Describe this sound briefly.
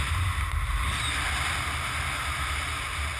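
Motorcycle ride heard from a bike-mounted camera.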